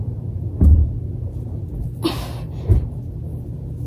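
Two dull thumps on a floor, one about a second in and a smaller one near three seconds, with a breath out between them, from a person doing double leg lifts while lying on the floor.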